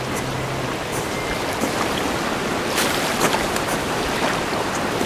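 Shallow stream running over rocks, a steady rushing, with a few light knocks around the middle.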